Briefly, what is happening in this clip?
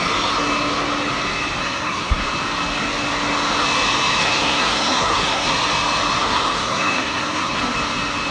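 Handheld hair dryer blowing steadily, a rush of air with a thin high whine, swelling a little at times as it is moved around the head while drying hair.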